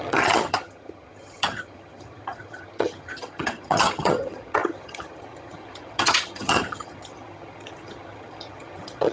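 Kittens climbing a wire pet playpen and stepping on the camera: irregular metallic clicks, knocks and rattles of the wire and the camera. The loudest cluster comes about half a second in, with more around the middle and one near the end.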